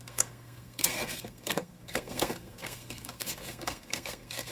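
Paper banknotes and clear plastic cash envelopes rustling and crinkling in a string of short, quick handling sounds as binder pages are turned and bills are pulled out.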